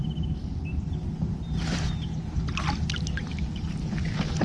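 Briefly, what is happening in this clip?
Water lapping and splashing around a fishing kayak.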